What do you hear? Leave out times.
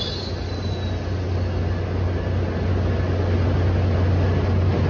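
NJ Transit commuter train rolling past along the platform, a steady low rumble of wheels and running gear that grows louder throughout.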